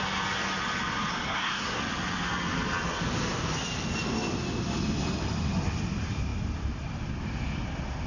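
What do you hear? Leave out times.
Airbus A320 jet engines at take-off thrust as the airliner rolls past and lifts off.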